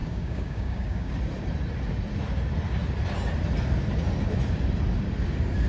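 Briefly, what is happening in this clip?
Covered hopper cars of a slow-moving freight train rolling past, a steady low rumble of steel wheels on rail with a few sharp clicks and clacks from the wheels.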